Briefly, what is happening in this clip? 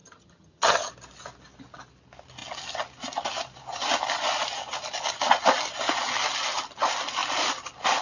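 Paper wrapping being handled and unfolded by hand.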